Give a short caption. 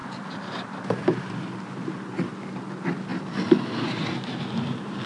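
Scattered soft clicks, ticks and rubbing as a rubber window bead is pried and pulled out of a camper shell's window gasket with a plastic trim tool, over a steady faint hiss.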